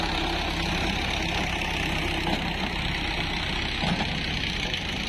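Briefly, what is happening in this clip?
Diesel engines of a JCB 3DX backhoe loader and farm tractors running steadily as the backhoe works its hydraulic arm.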